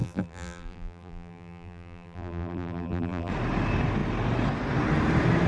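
A short laugh at the start, then from about halfway road traffic on a busy street: cars driving past, the noise swelling steadily louder toward the end.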